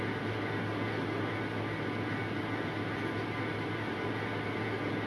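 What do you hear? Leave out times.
Rice seed sorting machine running steadily: a constant mechanical drone with a low hum and many steady tones, unchanging throughout.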